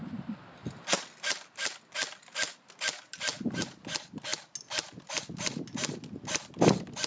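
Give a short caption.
AK-pattern airsoft electric rifle firing on semi-auto.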